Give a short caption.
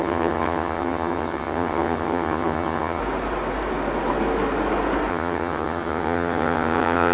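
Road traffic: cars driving past with a steady tyre-and-engine hiss over a constant low hum.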